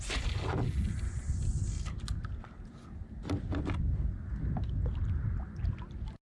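Water lapping against a plastic kayak hull under a steady low rumble, with a hiss for about two seconds near the start and a few sharp clicks and knocks from a spinning rod and reel being worked. The sound cuts out suddenly near the end.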